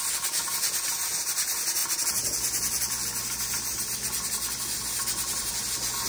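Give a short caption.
A few short beeps from an electric range's timer keypad as its buttons are pressed, over a steady hiss.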